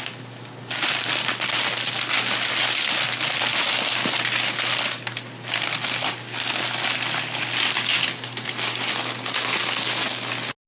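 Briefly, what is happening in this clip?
Crumpled sheet of packing paper crinkling and rustling in irregular spells as a cat paws, burrows and rolls on it.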